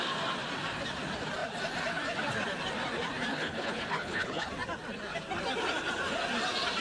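Studio audience laughing at a sitcom punchline. The laughter swells up suddenly at the start and stays strong throughout.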